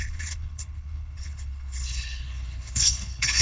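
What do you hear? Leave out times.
Metal parts of a twig stove kit being slid and fitted together, giving a few short, faint metallic scrapes and clinks.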